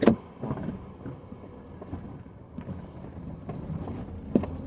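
Steady low rumble of a car heard from inside the cabin, with a sharp knock just after the start and another near the end.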